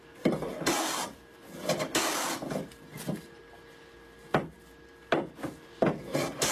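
Hand plane shaving a board: several noisy strokes of about half a second to a second each, trimming an out-of-square board down true. A pause falls about midway, then two sharp knocks and more strokes.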